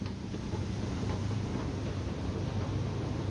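Two-jug bottle-washing machine running: a steady low motor hum with the hiss of water spraying over the spinning nylon brushes scrubbing the jugs inside and out.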